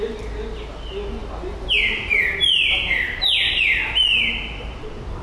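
Caged songbird singing: a quick run of six or seven loud whistled notes, each sliding down in pitch, about two seconds in. Fainter notes of the same falling shape come just before, from another bird that answers across the street.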